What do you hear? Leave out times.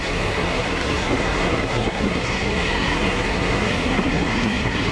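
Steady vehicle noise: a dense, even rumble with engine sound mixed into it, unchanging throughout.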